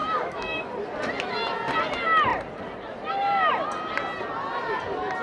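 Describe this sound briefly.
High voices shouting and calling out over one another, with a few sharp clicks among them.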